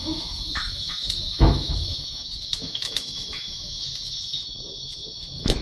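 Crickets chirring steadily, with two knocks, one about one and a half seconds in and one near the end.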